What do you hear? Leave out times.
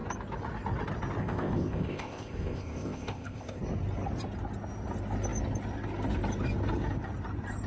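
Bulldozer's diesel engine running steadily under load, with irregular clanking and knocking from its crawler tracks and the soil and stones it pushes.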